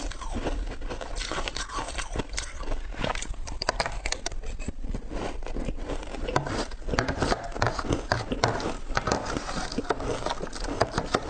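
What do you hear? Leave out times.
Crunching and biting through mouthfuls of frozen shaved ice in quick, crackly chews, with a metal spoon scraping the glass dish as more is scooped.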